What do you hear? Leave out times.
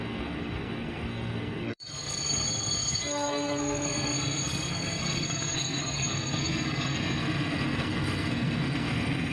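A diesel-electric locomotive hauls a passenger train through the station with its engine running steadily.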